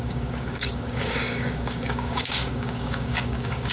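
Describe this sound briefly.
A person chewing and biting food close to the microphone, with scattered small clicks and smacks over a steady low hum.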